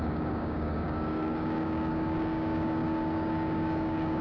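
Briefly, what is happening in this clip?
Lightwing light aircraft's engine and propeller running steadily in cruise, heard loud from inside the cockpit.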